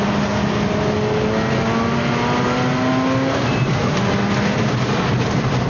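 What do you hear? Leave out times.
Mazda RX-8's twin-rotor rotary engine at speed, heard from inside the cabin: its note climbs steadily as it pulls through a gear.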